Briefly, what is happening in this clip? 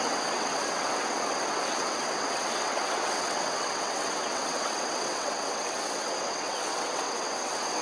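Steady insect chorus: continuous high-pitched trilling at several pitches at once, unbroken, over a constant background hiss of environmental noise.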